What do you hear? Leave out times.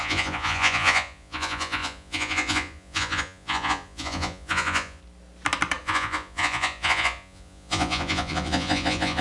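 Epomaker SK61 (Skyloong GK61) 60% mechanical keyboard with Gateron brown switches and PBT/ABS keycaps being typed on in fast runs of keystrokes.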